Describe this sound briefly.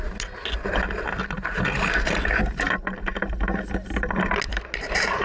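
Handling noise from a pole-mounted action camera: irregular scraping, rustling and knocks as it rubs through grass and against harness straps and buckles.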